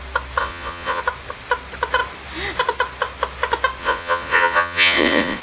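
Pepper grinder twisted over a pan of igado, giving a quick run of short squeaky chirps, several a second. A louder, noisier sound comes about five seconds in.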